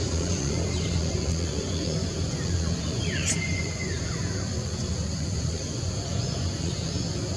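Forest ambience: a steady high drone of insects over a low steady hum, with one short, sharp bird call about three seconds in.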